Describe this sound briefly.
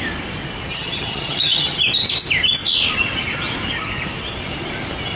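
Dawn birdsong.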